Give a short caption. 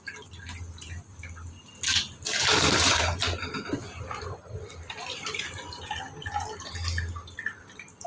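Soaked biryani rice being tipped in batches into a large pot of boiling water, making a series of splashes.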